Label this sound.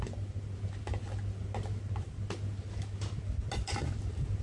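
spoon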